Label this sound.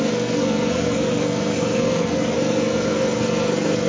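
motorcycle engine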